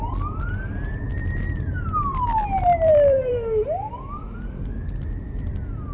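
Police car siren wailing: a tone that rises slowly in pitch and then falls, going through about one and a half cycles. Underneath is the steady low rumble of road and engine noise from a moving car.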